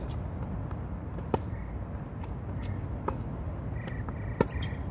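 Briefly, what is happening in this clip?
Tennis rally on a hard court.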